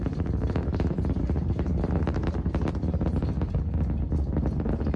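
Falcon Heavy's 27 Merlin 1D engines heard from miles away: a loud, steady deep rumble full of sharp crackling.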